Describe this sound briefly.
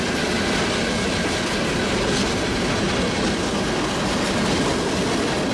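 Railroad cars rolling past on steel rails: a steady, loud noise of wheels on track with faint squealing tones.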